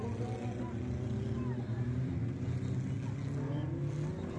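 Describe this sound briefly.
Several stock-car engines racing together on a dirt track, their notes rising and falling as the drivers rev through the bends.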